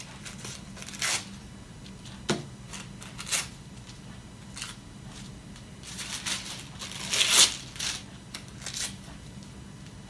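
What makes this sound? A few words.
tissue paper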